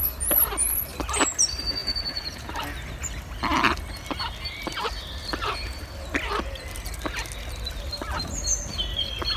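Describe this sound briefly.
Mallard hen giving short quacks, over a steady run of high, evenly spaced peeps from her ducklings.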